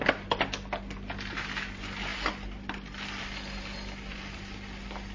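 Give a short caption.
A glass carafe clinking as it is handled and a bag of rolled oats crinkling.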